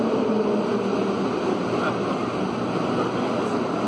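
CAF NS-07 rubber-tyred metro train running into a station, with a steady rolling and running noise. A faint motor whine under it drops slightly in pitch as the train slows.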